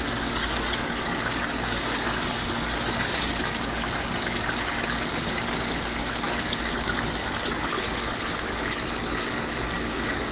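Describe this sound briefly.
Steady rush of water in a garden pond, with a constant high-pitched tone running over it.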